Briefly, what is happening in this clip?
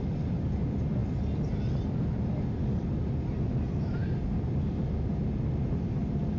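Steady loud roar of an airliner's cabin in flight: engine and airflow noise heard from inside by a window seat, heaviest in the low end.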